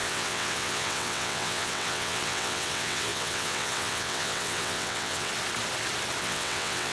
Gutsbezirk Reinhardswald, Deutschland - Steinköhlerpfad Mühlbach01
Gutsbezirk Reinhardswald, Germany, 5 June 2012